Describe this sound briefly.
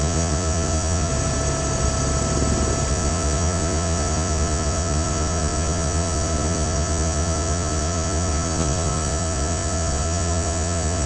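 Steady drone of a news helicopter heard from aboard: a constant whine over a low rumble and hiss, unchanging throughout.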